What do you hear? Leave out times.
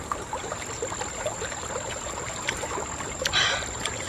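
Shallow stream trickling and rushing over pebbles.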